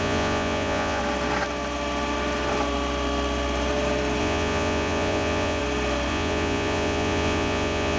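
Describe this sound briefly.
2006 John Deere 320 skid steer loader's diesel engine running steadily while it pushes snow with a pusher blade, heard from the cab.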